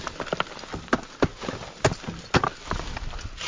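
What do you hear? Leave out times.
Ice tools and crampons striking water ice: a run of sharp, irregular strikes.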